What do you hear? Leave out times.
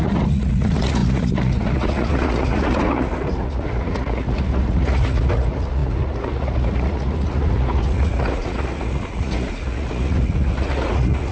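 Mountain bike riding fast down a dirt trail: a steady rush of wind over the microphone, with the bike knocking and rattling over bumps now and then.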